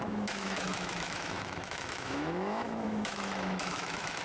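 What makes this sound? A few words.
car exhaust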